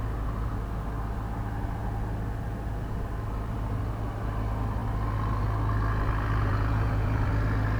neoscenes: fixing the Medano Pass road